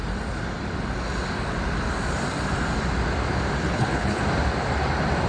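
Steady rushing roar of vehicle noise, with no distinct knocks or rhythm, swelling slightly in the middle.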